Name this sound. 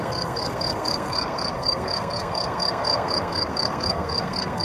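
cricket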